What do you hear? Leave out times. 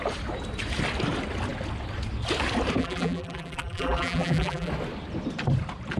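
Old Town Discovery 174 canoe being paddled: paddle strokes in the water with drips and splashes over a steady low rumble.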